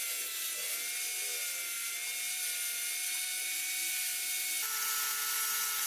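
Electric angle grinder with a sanding disc running at speed, a steady whine, as a small piece of wood is sanded against the disc. About two-thirds through, the whine drops to a lower, steady pitch.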